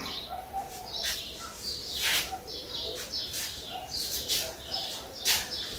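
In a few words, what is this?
bird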